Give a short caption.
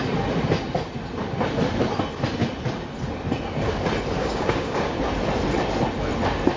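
Rhythmic clickety-clack of LHB passenger-coach wheels running over rail joints, with a steady rumble and hiss of the moving train, heard loud from aboard.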